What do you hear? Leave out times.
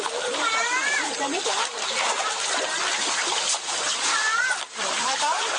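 Fish splashing at the surface of shallow muddy floodwater, a continuous splatter, with voices calling over it.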